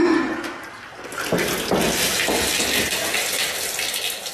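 Water gushing out and splashing down onto the floor, starting with a few sharp slaps about one and a half seconds in and going on as a steady spatter.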